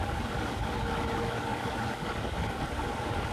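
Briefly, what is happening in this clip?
A steady mechanical hum and low rumble from a running motor, with a faint even whine above it.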